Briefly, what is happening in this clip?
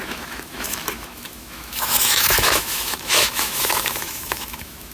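Metal spoon pressing into and crushing cornstarch chunks in a foil pan, with light crunching, crackling and squeaking.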